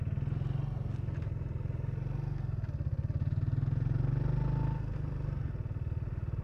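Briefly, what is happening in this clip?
Motorcycle engine running at low speed with an even pulsing beat as the bike rolls slowly.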